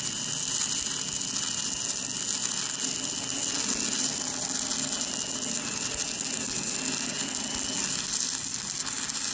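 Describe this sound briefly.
Electric arc welding on steel: the arc sizzles and crackles steadily without a break.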